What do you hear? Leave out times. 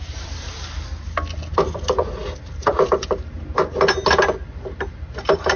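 Metal-on-metal clinks and knocks in irregular clusters as a replacement serpentine belt tensioner is worked into place on its mount, with a wrench and the tensioner parts tapping and ringing briefly, over a steady low hum.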